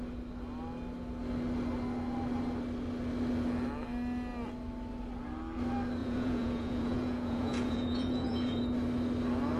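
Sound-designed spaceship engine hum, steady, with a deep rumble beneath it. Over it, alien monsters give repeated animal-like moaning calls that rise and fall in pitch, several overlapping about four seconds in.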